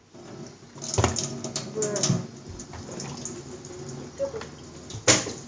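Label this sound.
water tap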